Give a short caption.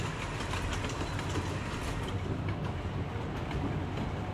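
Steady rumble and rail clatter of a miniature park train on its track, heard from on board the moving train.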